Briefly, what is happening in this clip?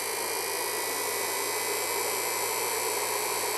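Universal motor running at high speed, a steady whine over a hiss from its brushes and commutator.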